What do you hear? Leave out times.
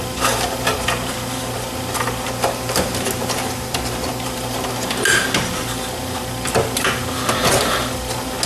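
Clicking and rattling of a DAT recorder's metal tape mechanism and its wiring harness being handled as the wires are tucked into place.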